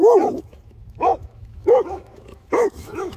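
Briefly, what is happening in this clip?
Dogs barking repeatedly at a passing rider: a string of short barks, broken several times by longer wavering calls.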